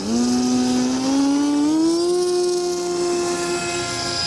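Electric motor and propeller of an FPV Ranger RC plane throttling up for its takeoff run: a whine that rises in pitch for about two seconds, then holds steady.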